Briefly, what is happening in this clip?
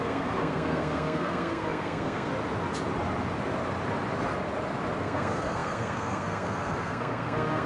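Diesel tractor engines running steadily, over the murmur of a crowd.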